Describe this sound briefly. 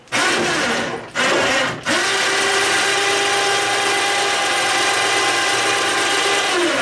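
A small electric power tool runs in trigger bursts with a steady whine.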